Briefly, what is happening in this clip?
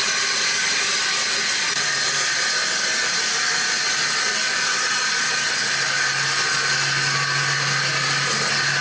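Horizontal band sawmill running and its blade cutting lengthwise through a large log.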